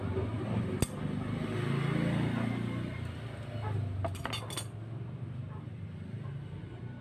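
Sharp metallic clicks and clinks, about half a second in, a cluster around three and a half to four and a half seconds in and one near the end, over a low droning hum that swells and fades around the middle, while a broken wire is being spliced by hand.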